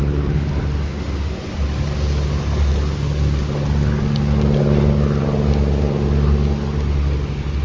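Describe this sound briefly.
Vehicle engine running steadily with a low hum, with a few light clicks and knocks over it.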